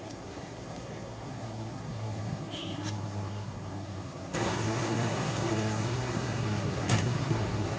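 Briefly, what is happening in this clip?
A motor vehicle engine idling steadily.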